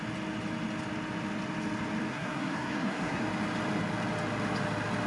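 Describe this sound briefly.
New Holland T6.145 tractor's four-cylinder diesel engine running steadily under load while pulling a seed drill through tilled soil, with a steady whine through the noise. It grows a little louder as the tractor passes close by.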